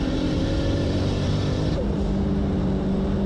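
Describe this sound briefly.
The 1996 Lexus SC300's turbocharged 2JZ-GTE inline-six, heard from inside the cabin, climbs in revs at full throttle in a fourth-gear pull with a rushing noise.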